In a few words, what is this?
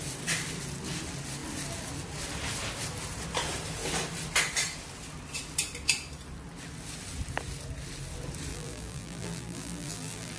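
clinking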